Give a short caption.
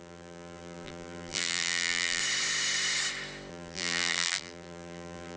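Compressed air from a blow gun blasting against an RC buggy's tyre, spinning the wheel up.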